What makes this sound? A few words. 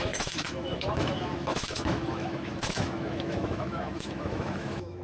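gunshots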